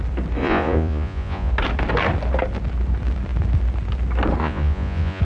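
Door handling and footsteps: about five scattered knocks and clicks over a steady low hum from the soundtrack.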